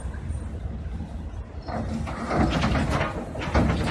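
Diesel engine of a tracked piling drilling rig running with a steady low rumble; from about halfway in come loud, irregular scraping and clanking noises as the heavy rig shifts and tips forward on the trailer ramps.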